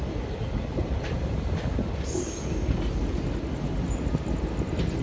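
A train running on the rails, heard from on board: a steady low rumble of wheels on track, with a brief high-pitched squeal about two seconds in and a steady hum coming in near the end.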